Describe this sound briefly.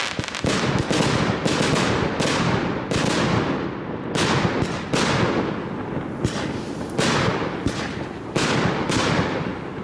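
Fireworks display heard close to the firing site: a rapid, overlapping stream of launch thumps, bangs and crackle from shells and batteries.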